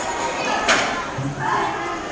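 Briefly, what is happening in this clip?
Girls' voices chattering.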